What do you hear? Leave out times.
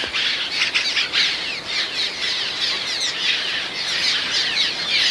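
A flock of cliff swallows calling together.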